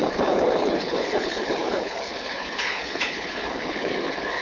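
Steady noise of a motorboat under way at sea: its engine running, with wind and water, and two short sharp knocks about three seconds in.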